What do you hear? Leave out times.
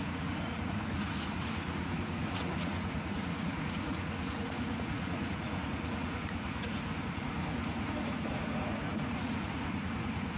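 Forest insects buzzing in a steady high drone that swells and dips slowly.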